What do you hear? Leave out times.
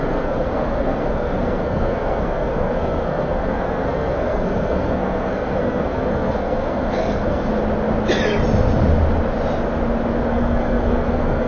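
CPTM series 2100 electric commuter train running, heard from inside the carriage: a steady rumble of wheels on rails that grows slowly louder as it gathers speed.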